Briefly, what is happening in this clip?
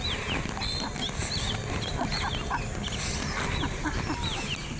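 Birds chirping and calling.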